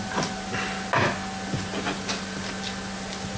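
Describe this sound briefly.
Handling noise of trading-card boxes and packs on a tabletop: a few scattered knocks and clatters.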